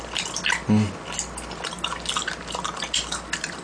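Close, wet chewing and small mouth clicks of a person eating mulhoe, cold raw-fish soup, with a short low hum about a second in.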